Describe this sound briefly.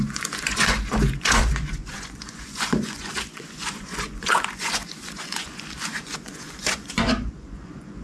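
Hands squeezing, stretching and kneading a large lump of red slime, making irregular squishy crackles and pops as it folds and pulls apart.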